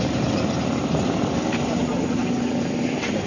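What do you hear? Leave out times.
Yamaha RX-King two-stroke motorcycle engines running in the background, a steady rough drone with a few faint ticks.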